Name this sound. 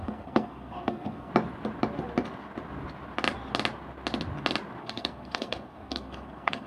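tapping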